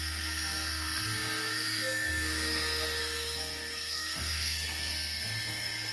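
Electric pet clippers running with a steady buzz as they shave the body coat of a Maltese.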